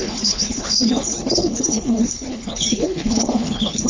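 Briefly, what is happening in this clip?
Domestic pigeons cooing steadily as a flock, with several short bursts of wing flapping as birds fly up and land.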